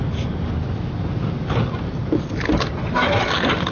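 A bread vending machine and its packaged item being handled: a few short knocks and clicks, growing busier near the end, over a steady low hum.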